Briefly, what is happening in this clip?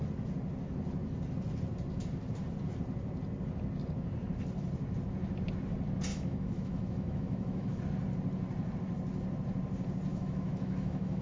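Diesel engine of a JR Hokkaido KiHa 40 series railcar idling steadily while the railcar stands at a platform.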